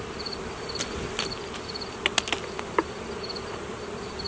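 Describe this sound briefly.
A swarm of honey bees buzzing steadily around an opened hive, with a few sharp clicks and knocks of the hive tool and wooden hive boxes being handled.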